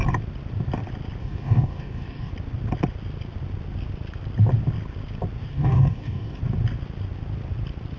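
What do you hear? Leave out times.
Kayak paddle strokes.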